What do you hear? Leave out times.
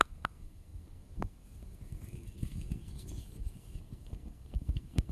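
Fingertips rubbing and tapping on a microphone's grille, heard close up as a low rumble with many soft thumps and scratchy clicks.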